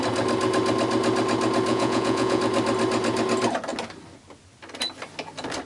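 Baby Lock Jubilant sewing machine stitching a short seam at a steady fast rate. It spins up at the start and stops about three and a half seconds in.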